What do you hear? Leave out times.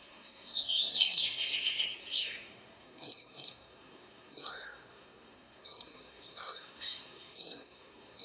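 Songbirds in a forest.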